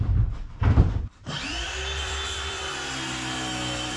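A few thumps, then about a second and a half in a cordless Makita circular saw starts with a rising whine and runs steadily, ripping a thin sliver off the edge of a mahogany board.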